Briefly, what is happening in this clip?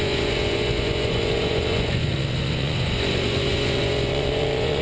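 Ducati superbike's L-twin engine under way at speed, its revs climbing and dropping several times as it accelerates and backs off. A steady rush of wind runs underneath.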